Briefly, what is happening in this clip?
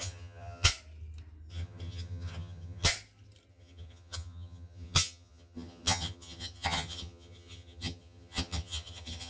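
Pliers clicking and scraping on the thin metal screw base of an LED bulb's plastic housing as it is bent and torn away.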